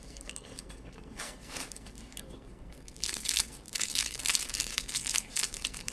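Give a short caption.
Foil and plastic chocolate wrappers crinkling as they are twisted and peeled open by hand, mixed with some chewing.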